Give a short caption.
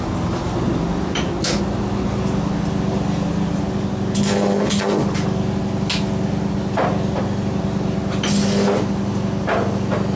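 High-voltage arcing from an unballasted microwave oven transformer into a plasma TV panel.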